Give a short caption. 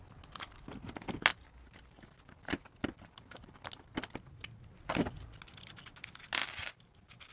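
Irregular clicks and clinks of small metal parts as a guitar pedal is taken apart by hand: screws and jack nuts come off the metal enclosure and are set down on the bench, and a screwdriver and a plastic nut tool are handled.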